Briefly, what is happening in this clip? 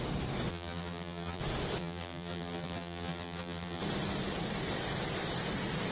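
Water rushing over a small dam's weir and down onto rocks: a steady rushing noise.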